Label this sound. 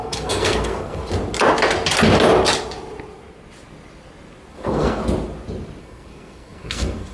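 wire cage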